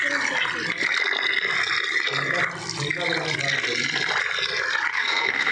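Tap water pouring into a steel basin full of aloe vera leaves, splashing steadily as a hand swishes and rubs the leaves clean.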